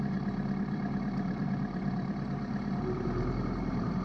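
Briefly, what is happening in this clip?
New Holland Boomer 50 compact tractor's diesel engine running steadily while pulling a two-row corn planter through the field.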